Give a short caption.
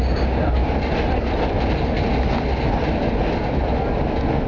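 Electric street tram running along the street, heard from inside the car: a steady low rumble from its motors and steel wheels on the rails, with faint clicks over it.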